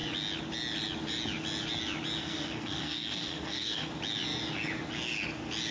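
Many birds calling at once: short, high, arching calls overlapping about three or four a second, over a faint steady low hum.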